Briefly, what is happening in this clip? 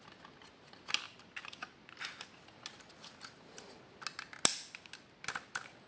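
Hard plastic clicks and clacks of a Spider-Man transforming robot toy as its jointed limbs and panels are snapped and folded into place by hand. The clicks come irregularly, in short clusters of several quick clicks.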